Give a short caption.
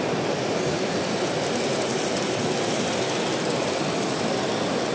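Steady, even background noise of model trains running on a large model railway layout, mixed with the general noise of an exhibition hall.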